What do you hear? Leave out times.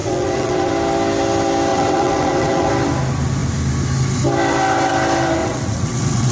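Nathan K5HL five-chime air horn on an approaching Florida East Coast GE ES44C4 freight locomotive, sounding the grade-crossing signal.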